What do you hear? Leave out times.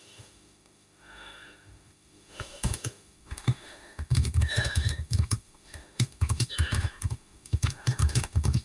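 Typing on a computer keyboard: a quiet start.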